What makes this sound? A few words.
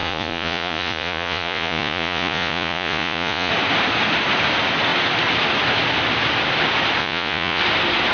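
rushing noise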